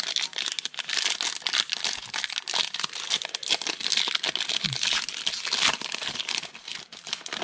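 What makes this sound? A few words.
card pack wrapper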